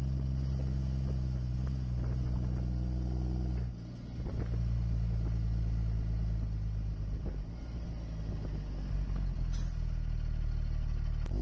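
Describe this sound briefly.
Muck cart (small site dumper) engine running steadily under load as it drives along.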